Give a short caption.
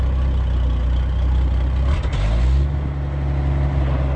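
1967 Chevrolet C-50 truck's gasoline engine under way.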